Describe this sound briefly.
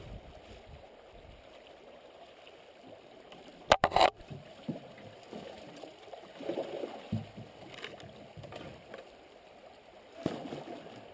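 Shallow river water gurgling around a canoe while it is paddled, with swells of paddle and water noise.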